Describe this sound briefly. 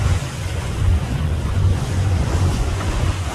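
A passenger boat under way: its engine drones low and steady beneath the rush of churning water along the hull, with wind buffeting the microphone.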